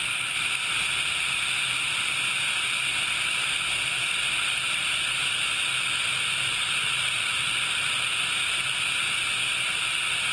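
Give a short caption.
Sikorsky HH-60 Pave Hawk helicopter in steady forward flight: an even, unbroken drone of its twin turboshaft engines, rotor and rushing air, heard through a camera mounted on the outside of the airframe.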